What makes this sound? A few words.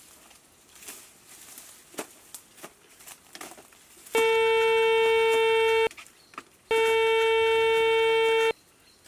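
metal detector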